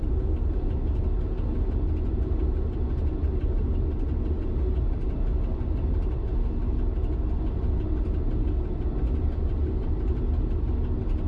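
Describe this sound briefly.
Diesel engine of an MVTV-2 overhead-line maintenance railcar running steadily, heard inside the driver's cab.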